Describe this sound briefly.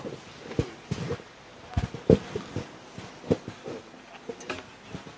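Microphone handling noise: irregular soft bumps and knocks.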